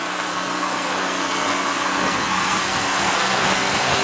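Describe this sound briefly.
Aircraft engines running across the airfield.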